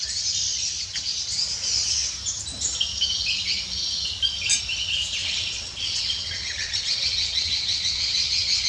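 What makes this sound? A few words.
bird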